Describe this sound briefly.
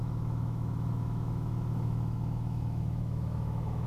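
Single-engine propeller plane's engine and propeller running steadily at cruise, heard loud from inside the cabin.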